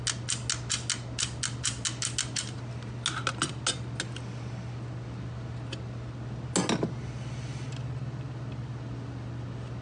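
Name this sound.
mortise lock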